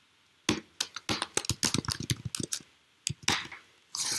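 Typing on a computer keyboard: a fast run of keystrokes lasting about two seconds, then a few separate key presses.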